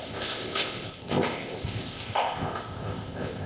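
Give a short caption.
Sterile plastic packs and instruments being handled on a procedure tray: a few sharp knocks and clatters with crinkling.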